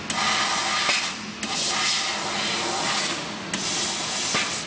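500W fiber laser cutting machine cutting 1 mm stainless steel sheet at 13 m/min: the cutting head's assist-gas jet and the cut hiss loudly in three bursts with short breaks between contours, stopping just before the end. A steady low machine hum runs underneath.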